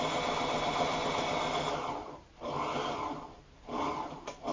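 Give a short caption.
Electric sewing machine stitching vinyl, running in spurts.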